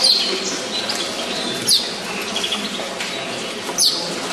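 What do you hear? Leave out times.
Caged finches calling.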